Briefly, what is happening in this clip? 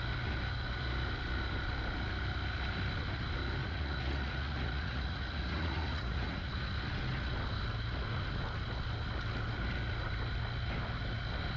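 A vehicle driving steadily along a dirt road: a constant low rumble of engine, tyres and wind on the camera microphone, with a steady high whine over it.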